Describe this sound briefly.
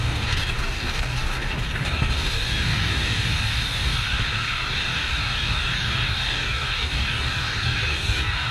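Freefall wind rushing over a skydiver's helmet-mounted camera microphone, loud and steady.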